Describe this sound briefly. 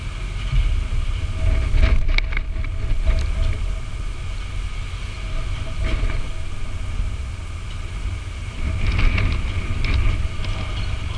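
Wind buffeting an outdoor microphone.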